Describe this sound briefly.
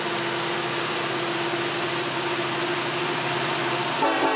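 Norfolk Southern diesel-electric locomotives working hard as they haul an empty coal train up a grade.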